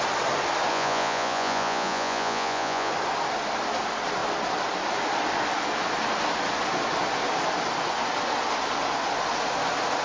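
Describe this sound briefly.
Postwar Lionel O-gauge trains running on three-rail tubular track.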